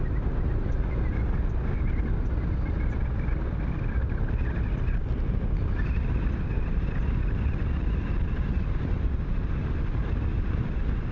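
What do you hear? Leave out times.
A maxi-scooter being ridden, engine running under wind rush on the microphone.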